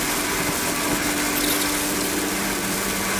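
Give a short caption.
Road noise inside a moving car on a highway: steady engine and tyre noise.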